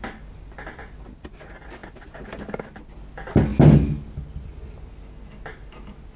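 Small clicks and scrapes of tools and small metal parts being handled while the capacitor's ground wire is fitted under a screw on the vacuum cleaner motor, with one louder knock about three and a half seconds in.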